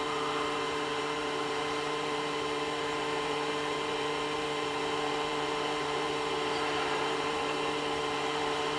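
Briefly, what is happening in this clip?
Steady, unchanging hum made of several constant tones from an AtmosFX WindowFX projector running a ghost effect.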